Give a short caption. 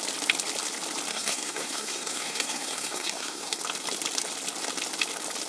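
Rain water dripping fast and hard: a steady dense patter of many drops over a hiss of falling water.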